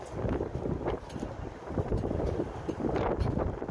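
Wind buffeting the microphone in uneven gusts, over the low rumble of an open-sided shuttle cart rolling along a paved road.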